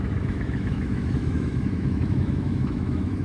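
An engine running steadily: a low, even rumble that does not change.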